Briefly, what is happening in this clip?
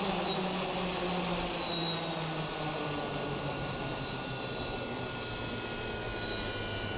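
Quadcopter fishing drone's electric motors and propellers whirring steadily on the ground with a high whine.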